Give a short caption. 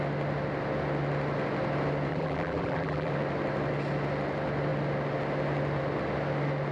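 Sightseeing boat's engine running steadily under way: a loud, constant low drone with a steady hum over an even rush of noise.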